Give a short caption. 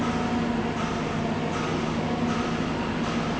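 Hydraulic boat trailer's engine and hydraulics running steadily while hauling a sailing catamaran up the ramp out of the water: a continuous machine drone with a steady whine.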